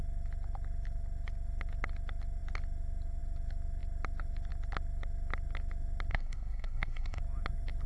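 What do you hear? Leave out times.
Heavy storm rain falling on a lake, with many irregular sharp drop taps over a steady low rumble of strong wind on the microphone.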